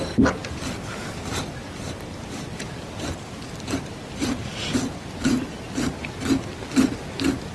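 Large knife scoring deep cuts into a raw deer carcass: faint, repeated slicing strokes, about two a second in the second half.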